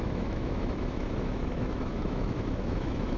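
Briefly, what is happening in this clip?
KTM Duke 250's single-cylinder engine running at a steady highway cruise, under heavy wind rush on the microphone. The engine's faint tone holds nearly level, shifting only slightly in pitch.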